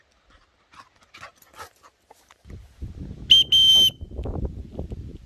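Handmade wooden dog whistle of stabilised masur birch blown twice, about three and a half seconds in: a short shrill blast, then a slightly longer one, each a single steady high tone with fainter overtones. A low rumbling noise starts just before the whistle and continues under it.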